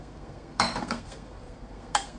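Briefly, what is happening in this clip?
Sharp clinks of ice and metal bar tools as ice cubes are dropped with tongs into a metal cocktail shaker tin.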